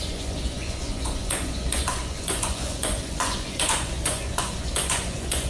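Table tennis rally: the ball clicking sharply off the paddles and the table, about three hits a second, starting about a second in.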